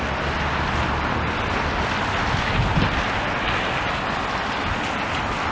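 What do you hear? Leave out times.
Traffic passing on wet roads, a steady hiss of tyres on the wet tarmac, with wind buffeting the microphone.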